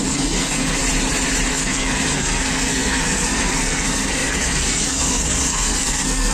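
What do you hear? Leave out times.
A large whole fish deep-frying in hot oil in a wok, giving a steady sizzling hiss with a few small pops of spattering oil.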